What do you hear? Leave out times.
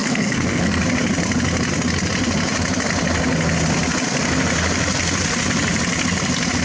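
Hydraulic excavator diesel engines running under working load, with a few knocks from the bucket and stones.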